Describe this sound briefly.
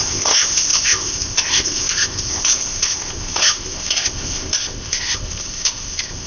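Chopped onions and garlic sizzling in hot oil in an aluminium wok, with a metal spatula clicking and scraping against the pan as they are stirred.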